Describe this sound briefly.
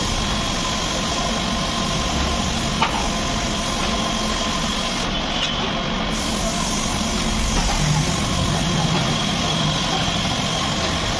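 Compressed-air spray gun hissing steadily as it sprays paint onto a motorcycle fuel tank, over the steady hum of an air compressor.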